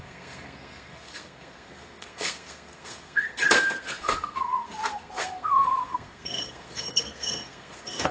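A man whistling a short phrase that slides down in pitch, then a brief second note, with scattered clicks and knocks of things handled on a workbench. Near the end comes a run of short, high chirps.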